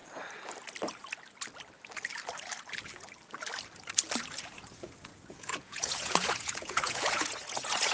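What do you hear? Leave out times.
Water splashing and sloshing against a kayak hull as a hooked carpet shark is brought up to the surface alongside.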